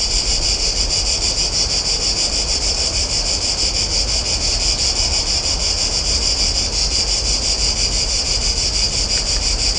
Unnamed Road, Valencia, España - Paseo por la Albufera
Una tarde de paseo por la Albufera de Valencia, una joya de la Comunidad Valenciana. Paseamos alrededor del lago, en este caso por unas pasarelas en donde nos paramos para grabar a una Chicharra [Cicadidae]. Se puede escuchar también un "piú-piú" de un ave que no logro saber cual es, lo que si se escucha es una Curruca Cabecinegra [Sylvia melanocephala] en el segundo 59 mas o menos. Se escucha el sonido del mar que está muy cerca y del lago, y algún coche pasar del parking cercano.
Comunitat Valenciana, España, 14 August 2020, ~19:00